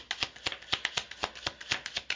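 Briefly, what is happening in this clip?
A deck of tarot cards shuffled in the hands.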